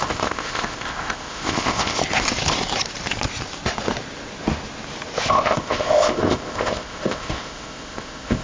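Paper and cardboard handling: a printed paper sheet rustling, then a cardboard box being touched and moved on a desk, with scattered taps and scrapes, the busiest about halfway through.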